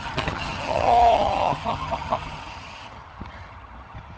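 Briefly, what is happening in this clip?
Hardtail dirt jump bike landing a drop to flat on grass.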